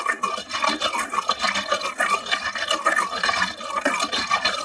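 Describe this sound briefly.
Opening of an experimental musique concrète spoken-word track, before the voice comes in: a dense, busy run of small clicks and scratchy, clattering noises.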